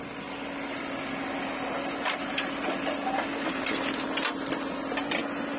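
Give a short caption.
JCB 3DX backhoe loader digging earth: its diesel engine runs with a steady hum while the bucket scrapes through the soil, with scattered sharp knocks and crunches of clods and stones.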